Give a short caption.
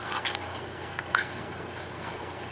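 Pleated paper medallion being handled and pressed with the fingers: sparse small crinkles and clicks.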